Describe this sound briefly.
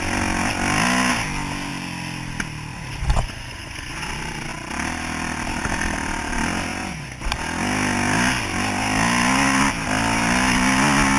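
A Yamaha YZ426F dirt bike's single-cylinder four-stroke engine under way off-road, revving up and dropping back again and again as the rider opens and closes the throttle and changes gear.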